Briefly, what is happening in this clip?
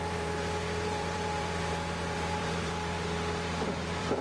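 Diesel power unit of a Sierra PN2700 mobile baler running steadily with its hydraulic system under way.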